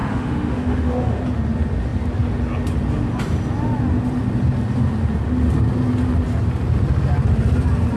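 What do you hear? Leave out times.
City street traffic: a steady rumble of passing motorbike and car engines, with people's voices in the background.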